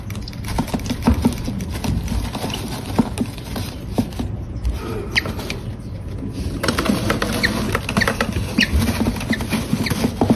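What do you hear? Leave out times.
Baby parrot chick being hand-fed from a spoon.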